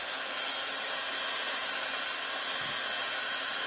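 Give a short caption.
Electric hand mixer running steadily with a high motor whine, its beaters whipping eggs and sugar until pale and fluffy.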